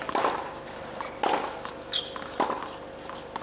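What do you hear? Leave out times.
Tennis ball bounced on a hard court by the server before serving.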